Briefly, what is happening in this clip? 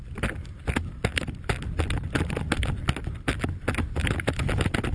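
Snowmobile riding down a steep snow chute: a heavy rumble with many rattling knocks.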